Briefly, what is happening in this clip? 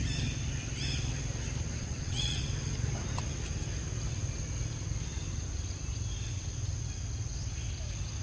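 Outdoor ambience of a steady, high-pitched insect drone over a low rumble.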